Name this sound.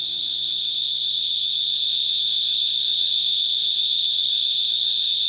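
whine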